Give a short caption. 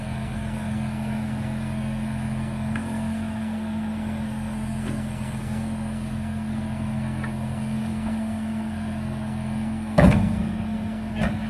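Scania refuse truck's engine and hydraulic crane running with a steady drone as the remote-controlled crane arm moves.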